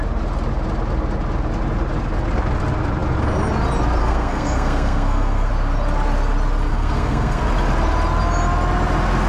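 A U650 tractor's four-cylinder diesel engine runs steadily, getting a little louder about four seconds in.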